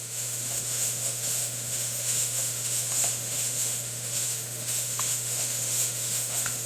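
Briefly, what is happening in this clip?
Kimchi fried rice sizzling in a frying pan while it is stirred and scraped with a wooden spatula and a metal spoon, with frequent light ticks of the utensils against the pan. A steady low hum runs underneath.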